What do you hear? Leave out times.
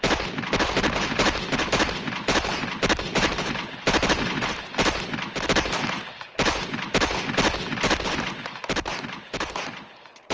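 Rapid small-arms gunfire on a firing range, many sharp shots in quick succession.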